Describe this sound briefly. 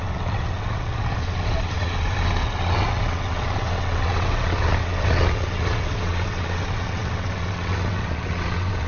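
Swaraj 855 tractor's diesel engine running at steady revs.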